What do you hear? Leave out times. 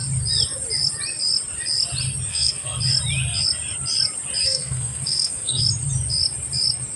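Insects chirping.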